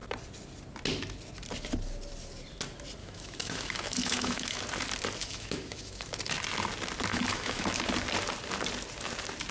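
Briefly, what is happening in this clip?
Dyed, reformed gym chalk crunching and crumbling as it is crushed.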